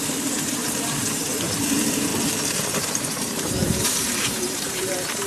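Food sizzling on a barbecue grill: zucchini halves, corn cobs and pork chops cooking on the grate, a steady hiss with a low thump about four seconds in.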